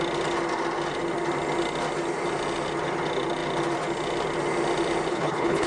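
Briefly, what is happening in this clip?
Drill press running steadily with a constant motor hum while drilling pin holes through G10 knife handle scales.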